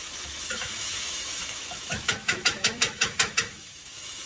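Mixed vegetables and blackfish sizzling in a stainless steel frying pan over medium heat. A wooden spoon stirs them, knocking against the pan in a quick run of about eight taps about two seconds in.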